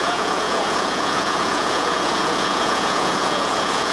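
Ex-JNR KiHa 20-series diesel railcar KiHa 205 standing with its DMH17-family diesel engine running, a loud steady hum. It cuts off abruptly near the end.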